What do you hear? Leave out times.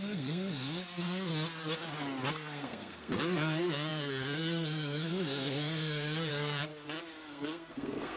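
Two-stroke motocross bike engine revving hard as it is ridden, the pitch climbing and dropping again and again through throttle blips and gear changes.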